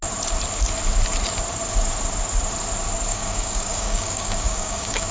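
Steady high-pitched chirring of insects in an unbroken chorus, starting just after a brief silence.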